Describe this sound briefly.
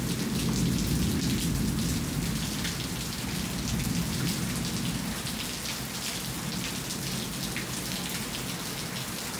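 Steady rain falling and pattering on surfaces during a thunderstorm.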